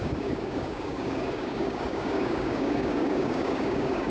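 KL Monorail train pulling into the station on its rubber tyres: a steady rumbling hum that grows louder as it comes alongside.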